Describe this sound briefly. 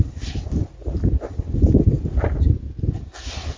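Wet laundry being handled and hung on a line: cloth rustling and flapping, with irregular gusts of wind buffeting the microphone.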